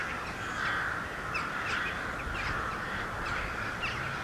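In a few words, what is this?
animal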